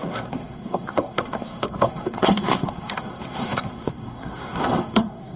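Scattered small clicks and knocks of a transistor radio's opened plastic case and circuit board being handled, with a sharper knock about two and a half seconds in and another near the end.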